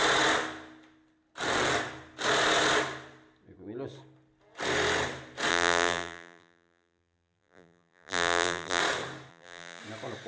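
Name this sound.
drill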